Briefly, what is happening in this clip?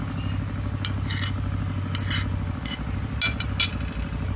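Forks scraping and clinking on ceramic plates and a glass salad bowl during a meal, in scattered sharp clinks. A steady low hum runs underneath.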